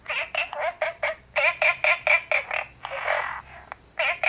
綠屋民宿, 桃米里 Taiwan - Frogs chirping
Frogs chirping
Zoom H2n MS+XY
Puli Township, Nantou County, Taiwan, 6 October, 18:33